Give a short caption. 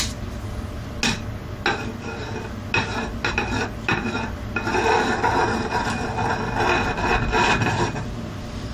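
Metal palette knife scraping and smoothing whipped-cream frosting on a cake, with the knife and cake board giving sharp clicks and taps now and then.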